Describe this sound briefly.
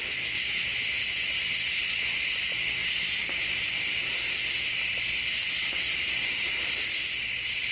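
Steady night chorus of crickets, an unbroken high-pitched hum.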